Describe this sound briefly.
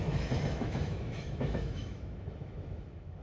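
Empty ballast hopper wagons of a freight train rolling past: wheels rumbling and clattering over the rail joints, with a thin high wheel squeal on the curve.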